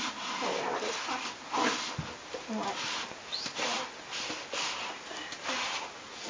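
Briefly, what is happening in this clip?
Hand dishwashing in a sink of soapy water: a cup scrubbed with a sponge mitt and hands swishing through the water, in irregular bursts of rubbing and splashing.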